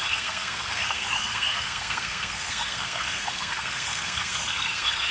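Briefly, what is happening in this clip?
Steady sound of running water, like a small stream.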